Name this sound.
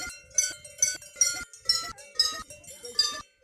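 cowbell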